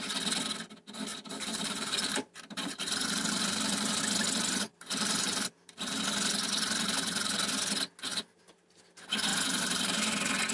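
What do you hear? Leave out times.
Hand file rasping back and forth over a small metal ramrod pipe clamped in a vise. Long strokes come first.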